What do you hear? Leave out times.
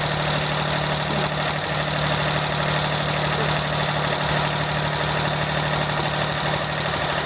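Compact front-loader tractor's engine idling steadily.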